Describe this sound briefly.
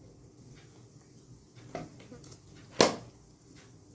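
Irregular small taps, clicks and crinkles of a baby handling a thin plastic stick and a plastic toy on a woven floor mat.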